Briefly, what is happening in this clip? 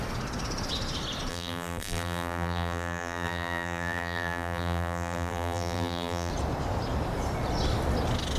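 Outdoor background with birds chirping.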